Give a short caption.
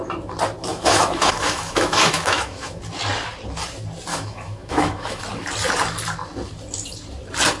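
Cloth towels being hand-washed in soapy water: repeated splashing, squelching and scrubbing of wet fabric against the metal drainboard.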